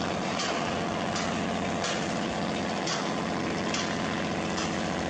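River passenger launch's diesel engine running steadily at close range, over the rush of water at the bow.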